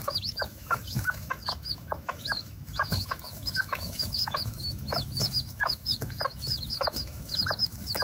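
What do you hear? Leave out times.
Newly hatched bantam chicks peeping, many short, high, falling chirps in quick succession.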